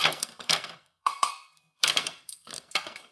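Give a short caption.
Plastic and metal parts of a stick vacuum's motor assembly being handled and knocked about.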